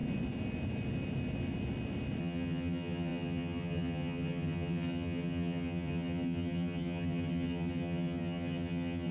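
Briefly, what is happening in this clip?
Jet airliner cabin noise during the climb just after take-off: a steady rushing drone of the engines and airflow, heard from inside the cabin by the wing.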